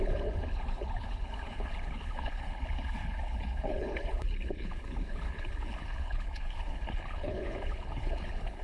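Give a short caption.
Underwater ambience.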